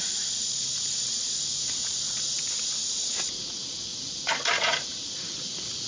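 Camera being picked up and repositioned: a brief cluster of handling knocks and rattles a little past the middle, over a steady high hiss.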